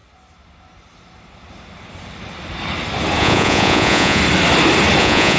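JR Central 313 series electric train approaching and passing close by: the rumble of wheels on rails swells over about three seconds, then stays loud and steady as the cars go by. A level-crossing bell rings faintly at the start, before the train drowns it out.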